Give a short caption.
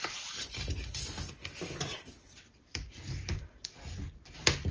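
Thick white card stock being folded by hand and creased with a bone folder: papery rubbing and scraping as the folder is drawn along the fold, with several sharp clicks as the card and tool are handled.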